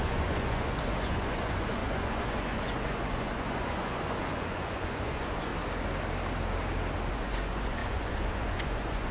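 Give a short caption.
City street traffic: a steady din of passing engines and tyres with a low rumble from buses and trucks.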